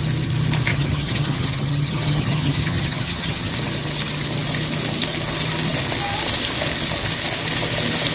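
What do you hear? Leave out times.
Flour-coated chicken wings deep-frying in a pot of hot oil: a steady, crackling sizzle that grows gradually louder.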